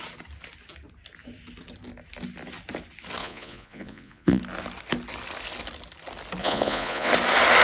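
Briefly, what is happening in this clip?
Tissue paper rustling and crinkling in irregular bursts as it is unwrapped from a leather handbag and its strap.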